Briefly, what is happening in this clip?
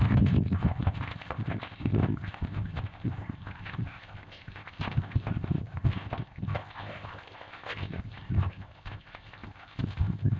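Wind buffeting the microphone in repeated gusts, the loudest sound, over irregular splashing and dripping of sea water as a wet three-ply gill net is pulled hand over hand across a boat's wooden side.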